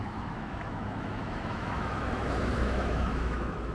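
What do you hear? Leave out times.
Road traffic: cars passing on a street.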